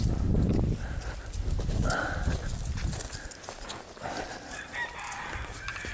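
A young cow's hooves and a person's footsteps on dry, leaf-strewn ground, with short clucks from chickens in the yard.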